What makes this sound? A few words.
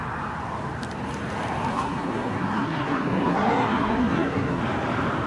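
engine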